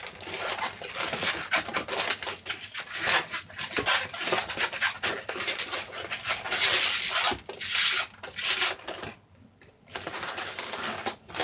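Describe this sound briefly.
Yellow latex modelling balloons squeaking and rubbing against each other as they are twisted and woven together.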